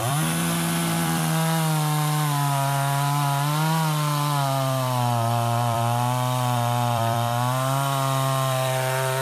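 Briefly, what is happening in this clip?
Two-stroke petrol chainsaw cutting through a felled tree trunk, the engine note wavering up and down as the chain bites into the wood.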